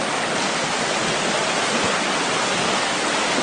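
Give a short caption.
Shallow, rocky stream rushing steadily over riffles.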